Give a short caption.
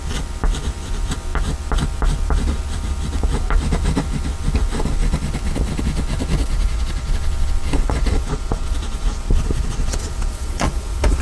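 Soft oil pastel stick stroking and scratching on a black-painted MDF board, with scattered light taps as the stick touches down, over a steady low hum.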